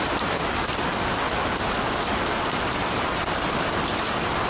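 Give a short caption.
Steady rain on window glass: an even hiss with many small, sharp drop ticks.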